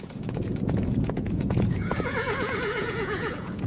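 A horse galloping, with fast hoofbeats throughout, and a horse whinnying in one long quavering neigh about two seconds in.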